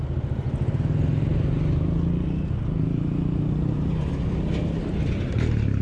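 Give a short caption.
Roadside traffic beside a moving bicycle: motorcycles and cars running close by, their engine pitch sliding up and down as they pass.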